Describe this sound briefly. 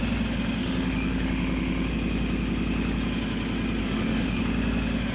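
Weiand-supercharged big-block Chevrolet V8 idling.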